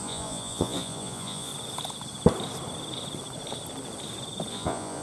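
Crickets trilling steadily, with three short sharp cracks over it, the loudest about two and a half seconds in.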